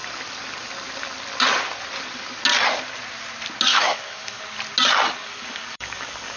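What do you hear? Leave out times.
A vegetable and pork stir-fry sizzling in a wok.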